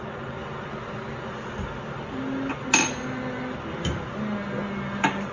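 Metal gas-cooktop control knobs being pulled off their stems and set down, making three light clinks about a second apart, the first and loudest about two and a half seconds in.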